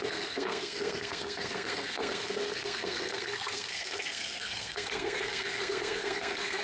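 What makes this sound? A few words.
running water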